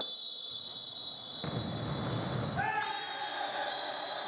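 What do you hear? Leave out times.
Indoor futsal game in a gym hall: players' voices echoing.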